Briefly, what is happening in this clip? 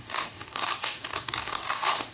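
Plastic twisty puzzle cube being turned fast by hand.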